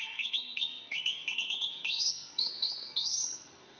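Compressed-air Turkish whistle horn on a truck being tested: a rapid run of about a dozen short whistle notes, each sliding up in pitch, with the last few pitched higher, stopping shortly before the end.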